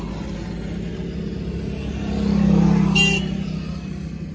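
A motor vehicle passing: a low engine rumble that swells to a peak about three seconds in and fades again, with a brief high-pitched sound at the loudest point.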